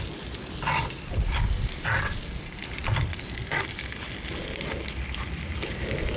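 Thin pieces of fish, coated in egg and seasoned corn flour, sizzling in hot oil in a frying pan: a steady frying hiss with a few louder sharp sounds now and then.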